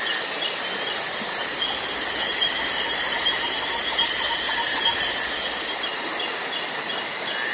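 Steady insect chorus: a high continuous buzz with short chirps repeating over it.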